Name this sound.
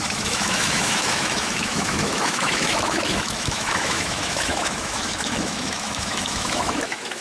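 water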